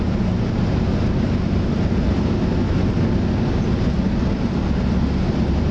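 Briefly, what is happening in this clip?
Steady cabin noise of a Hyundai Universe coach cruising at highway speed: a constant low engine drone under loud road and wind rush.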